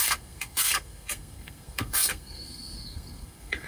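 Several short spritzes from a fine-mist spray bottle of homemade acrylic paint spray, each a brief hiss, pumped at irregular intervals about half a second to a second and a half apart.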